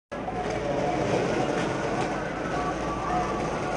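Busy outdoor background hubbub, steady and dense, cutting in abruptly just after the start from silence.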